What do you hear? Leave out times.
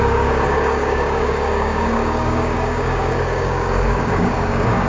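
Engines of an Ashok Leyland lorry and an auto-rickshaw running steadily.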